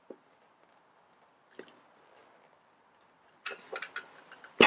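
Small clicks and ticks of a screwdriver working the top-cover screws of a Zenith 24T2 carburettor, each screw turned a fraction past snug to seal the gasket. A few faint ticks at first, a quick cluster of clicks about three and a half seconds in, and a sharper click near the end.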